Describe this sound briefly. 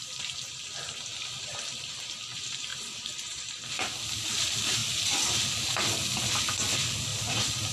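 Ground pork frying in a wok, with a steady sizzle while a wooden spatula stirs and scrapes the pan in many quick scrapes and taps.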